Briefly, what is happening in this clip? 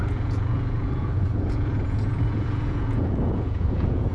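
Yamaha motorcycle engine running steadily while riding, a constant low rumble.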